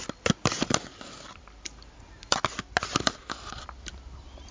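Close-miked eating sounds: a metal teaspoon clicking and scraping in a plastic yogurt cup, with wet mouth clicks as the yogurt is eaten. The clicks come in small clusters, one near the start and another about two and a half seconds in.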